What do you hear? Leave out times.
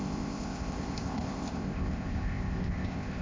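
Steady background hum of a running electrical appliance, a low even drone with a few faint clicks.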